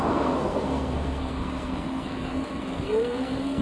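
Mountain bike rolling fast on pavement: wind rush on the camera's microphone and tyre noise, with a steady hum.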